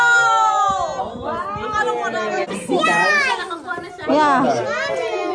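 Excited voices of children and adults at a party: one long, high, drawn-out exclamation at the start, then short excited calls and chatter.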